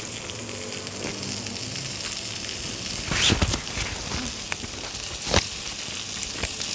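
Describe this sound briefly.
Tomahawk steak sizzling on a ridged grill pan over low heat with rosemary and garlic cloves: a steady frying hiss.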